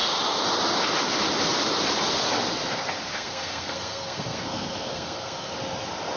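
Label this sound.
surf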